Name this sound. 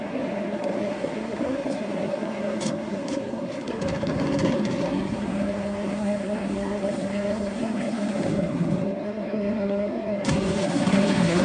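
wood lathe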